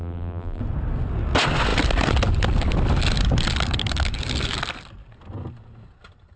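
Car crash heard from inside the dashcam car: steady road and engine rumble, then about a second and a half in a sudden loud crash of crunching metal and breaking glass that lasts about three seconds before dying away to a few knocks.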